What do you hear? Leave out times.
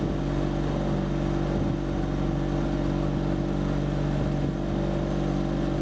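Bell Seagull 29 sailboat's engine running steadily under way, its pitch and level unchanging.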